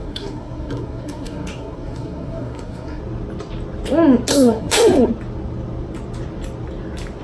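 Scattered small clicks and crackles of hands peeling shrimp and handling food at a table, with a loud, brief vocal outburst of a few rising-and-falling syllables a little past halfway.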